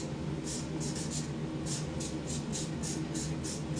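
Marker pen scratching across a paper sheet on a wall as letters and arrows are drawn, in short quick strokes about four a second.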